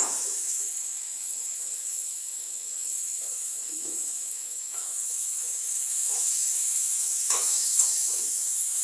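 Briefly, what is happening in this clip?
Vegetables sizzling in hot oil in a pan, a steady hiss, while a metal spoon scrapes and taps against the pan as they are stirred.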